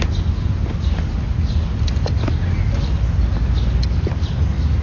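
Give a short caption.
Background ambience: a steady low rumble with faint, short high-pitched chirps recurring through it, and a few sharp clicks.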